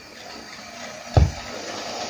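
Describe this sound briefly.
Small electric motors of LEGO WeDo 2.0 race cars whirring steadily through their gears as the cars roll across a wooden floor.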